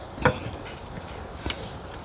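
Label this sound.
cutlery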